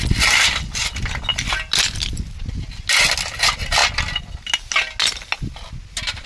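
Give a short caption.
A metal shovel scraping and digging into loose broken stone and gravel, with rock fragments clinking and clattering against each other and the blade. The strikes come irregularly, in clusters, throughout.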